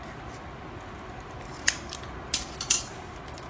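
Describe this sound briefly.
Scissors snipping open a plastic sachet.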